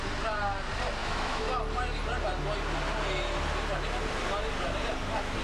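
Conversational speech between young people in Indonesian, over a steady low background rumble.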